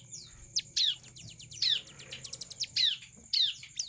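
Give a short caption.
Bar-winged prinia (ciblek) singing in long, fast runs of sharp, downward-sweeping chirps, with a few higher arched notes among them, over a thin steady high tone.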